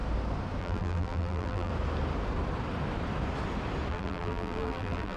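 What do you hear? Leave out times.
Road traffic on a city street.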